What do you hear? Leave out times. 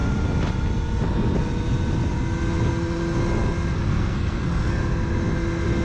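Kawasaki Ninja ZX-6R inline-four engine running under way, over a steady rushing noise. The engine pitch mostly holds level.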